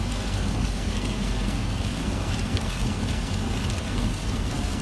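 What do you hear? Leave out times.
Steady rumble of a car's engine and tyres on a wet road, heard from inside the cabin in heavy rain.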